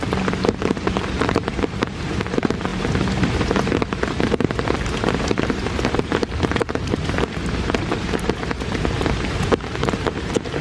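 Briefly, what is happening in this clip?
Steady rain falling in a forest, pattering on leaves and the wet ground with many close, sharp drop ticks.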